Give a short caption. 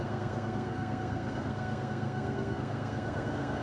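DR1A diesel multiple unit running, heard from a carriage window.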